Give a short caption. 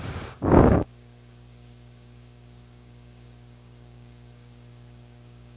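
A short burst of a voice.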